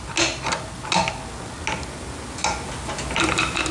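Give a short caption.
Steel spanners clicking and clinking on a shock absorber's top nut as it is turned down with a 17 mm ring spanner and an adjustable spanner.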